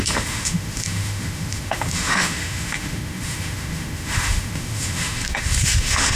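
Hands scooping sliced red onion and pomegranate seeds off a wooden board and stuffing them into a raw seasoned guinea fowl: scattered soft clicks and rustles of handling, with a louder cluster about five and a half seconds in.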